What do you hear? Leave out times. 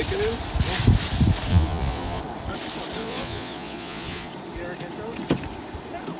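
Thin plastic grocery bag rustling and crinkling as it is handled, with brook trout being shaken in flour and seasoning to coat them.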